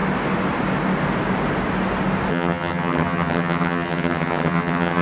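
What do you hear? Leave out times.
Diesel locomotive idling, a steady low engine hum under an even wash of station noise.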